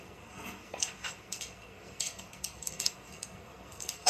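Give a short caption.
Light clicks and scuffs of a pet playing on a wooden floor.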